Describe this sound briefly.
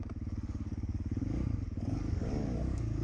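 Dirt bike engine heard from the rider's helmet while riding a rough forest trail, the engine note rising and falling again and again as the throttle is worked.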